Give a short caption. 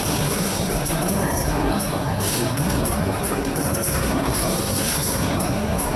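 ITALPACK PACK25 flour packing machine running, a steady mechanical rumble with frequent short bursts of high hiss, as paper bags of flour move along its conveyor.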